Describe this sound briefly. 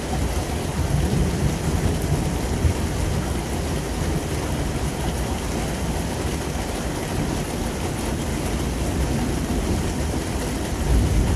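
Steady heavy rain with thunder rumbling low several times.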